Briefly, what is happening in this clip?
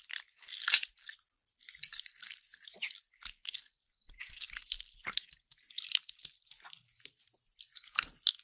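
Slime being squished and stretched close to the microphone.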